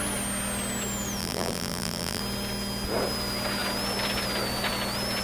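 Rally car driven hard on a special stage, heard from inside the cockpit: steady engine and drivetrain noise under a high whine. The whine drops in pitch about a second in, stays low, and rises again near the end as the car slows and then picks up speed.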